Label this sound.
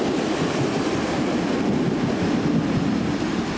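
train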